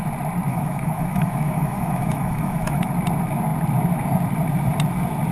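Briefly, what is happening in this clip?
Steady rush of wind and road rumble on a bicycle-mounted camera riding beside car traffic.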